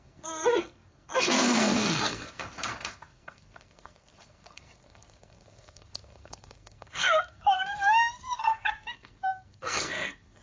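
A young woman crying into a tissue. There are loud breathy sobs and exhalations into the tissue, about a second in and again near the end, and high wavering, whimpering cries in between.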